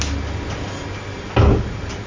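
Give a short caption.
Sharp knocks and clunks of objects being handled on a hard surface.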